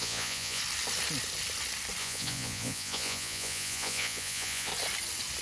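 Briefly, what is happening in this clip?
Spiced meat sizzling in a hot wok while a metal spatula stirs it, with scattered short scrapes and clicks of the spatula against the pan over the steady sizzle.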